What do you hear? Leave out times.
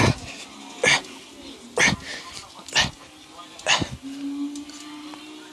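A man breathing out hard with each rep of bar dips.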